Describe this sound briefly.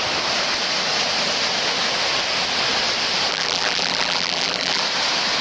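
Black Sea surf: small waves washing onto a sandy, rocky shore, an unbroken steady hiss.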